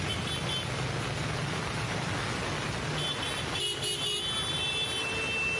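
Road traffic in the rain on a wet street: vehicle engines running under a steady hiss of rain and water, with high-pitched horn toots near the start and again from about two and a half seconds in.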